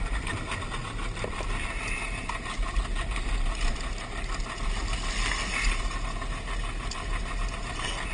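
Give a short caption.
Outboard motor on an aluminium crawfish skiff running slowly with a steady low drone as the boat works along a trap line.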